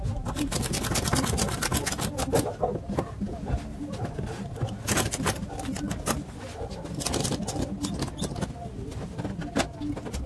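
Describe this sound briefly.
Ratchet strap being fed around and tightened on a glued-up table top: nylon webbing rattling and sliding, with several bursts of quick ratchet clicks.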